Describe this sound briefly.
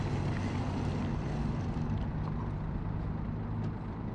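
A steady rumble of a shopping trolley rolling fast across a tarmac car park, with a small car's engine running.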